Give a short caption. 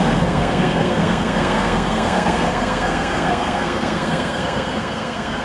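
TransPennine Express Class 185 Desiro diesel multiple unit passing close by.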